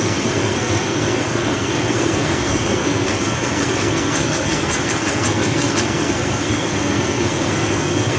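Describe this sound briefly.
Steady low hum of room noise, such as air conditioning.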